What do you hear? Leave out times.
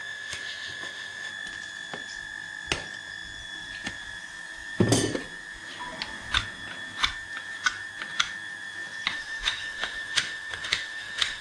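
Hoof work on a horse's hoof: short scraping clicks of a hoof knife paring the sole under a steady high whine.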